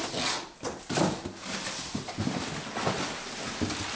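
Packing material rustling and crinkling as it is pulled out of a cardboard parts box: honeycomb kraft-paper wrap, then the plastic bag around a new motorcycle headlight, in irregular scrunching handfuls.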